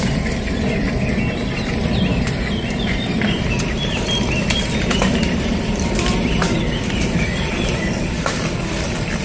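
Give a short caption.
Mountain bikes ridden uphill past at close range on a dirt woodland trail, with tyre noise and a few sharp clicks, over birds chirping in the trees throughout.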